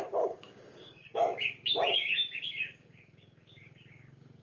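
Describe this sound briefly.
Loud, short animal calls, mostly in pairs, come several times, with small bird chirps between them. Beneath them runs a steady low roar from a butane torch melting beeswax onto a log bee hive.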